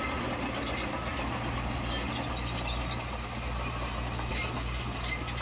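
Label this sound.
heavy machinery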